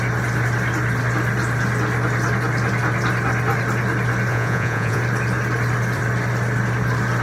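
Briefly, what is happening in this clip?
Steady rush of water running from a bathtub faucet into the tub, unbroken throughout, with a few faint ticks.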